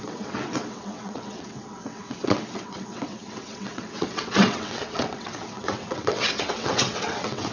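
Cardboard packaging being handled and opened: scraping and rustling as a box is slid out of its outer sleeve and its flaps pulled open, with a few sharp knocks of cardboard against the table.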